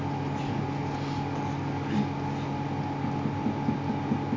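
A steady mechanical hum made of several fixed tones, with faint soft noises over it.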